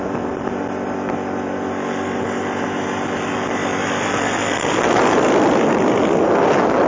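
ATV engine running with a steady note. About four and a half seconds in, loud wind rush on the microphone takes over and covers it.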